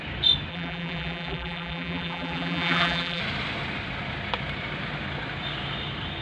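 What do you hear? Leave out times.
Road noise inside a moving car: the steady rumble of the engine and tyres.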